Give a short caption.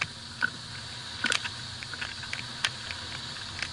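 Low, steady rumble of a Maruti Suzuki Vitara Brezza driving slowly over a rough dirt-and-gravel road.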